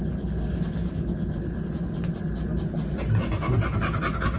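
American bully dam panting as she lies nursing her newborn litter during whelping, with a quick run of short rapid sounds over the last second or two and bedding rustling under the handled puppies.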